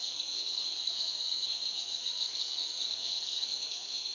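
Chorus of night-singing insects: a steady, unbroken high-pitched trill.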